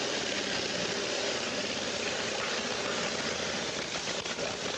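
1911 Ford Model T's four-cylinder engine running just after being started, with no overhaul beforehand. It runs smoky and worn, badly enough to need a full rebore.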